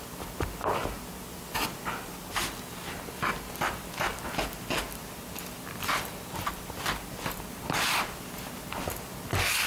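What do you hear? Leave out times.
Plastic bench scraper chopping and scraping through flour, cold butter and water on a wooden pastry board, mixing a pie-crust dough.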